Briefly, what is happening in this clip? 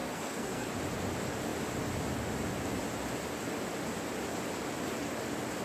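Steady rain falling, an even dense hiss.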